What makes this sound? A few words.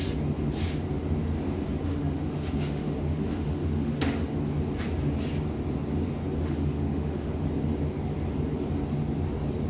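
straw blowing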